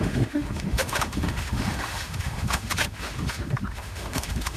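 Wind buffeting the microphone over choppy sea around a small boat, with a few sharp knocks about one and three seconds in.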